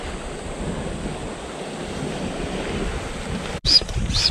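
Steady wash of wind and lapping waves at the water's edge. After a sudden cut near the end, a rhythmic squeak with a low thump starts, about twice a second.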